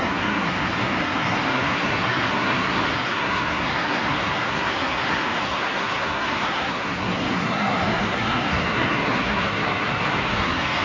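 O-scale 3-rail model freight train running past: a steady rolling rumble of many boxcar wheels on the track, dipping briefly about six and a half seconds in.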